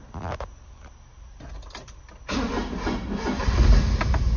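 Honda Acty kei truck's small three-cylinder engine started: a few quiet clicks and cranking, then it catches about halfway through and runs steadily, getting louder about a second later.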